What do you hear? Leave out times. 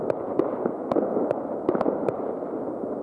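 Many fireworks and firecrackers going off at once: a continuous wash of overlapping bangs and crackles, with frequent sharper pops standing out throughout.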